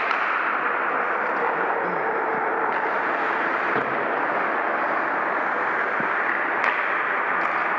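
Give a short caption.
Ice hockey play heard in a rink.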